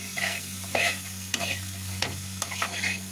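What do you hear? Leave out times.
Wooden spatula stirring diced potatoes and onions in a hot, oiled pan.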